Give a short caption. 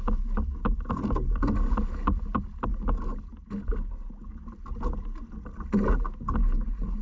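Water splashing and knocking against a small fishing boat, with irregular knocks throughout and wind rumbling on the microphone.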